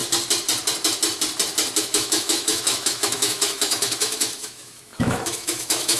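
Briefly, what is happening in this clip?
Wire balloon whisk beating a thin custard batter in a copper bowl.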